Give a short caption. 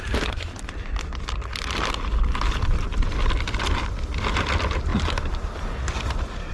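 Plastic pouch of Simply Potatoes crinkling and tearing as it is handled, opened and shaken out into a frying pan, in short irregular crackles.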